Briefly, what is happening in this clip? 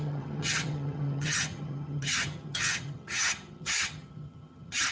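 RC truck steering servo whirring in short bursts as it swings the front wheels from side to side through a clothes-hanger wire linkage, about fourteen strokes at uneven intervals.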